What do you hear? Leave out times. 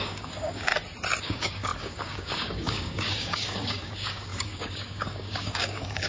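A pit bull-type dog eating: open-mouthed chewing and smacking, with a steady run of wet, irregular clicks and slurps.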